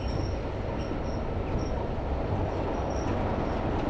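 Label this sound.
diesel locomotive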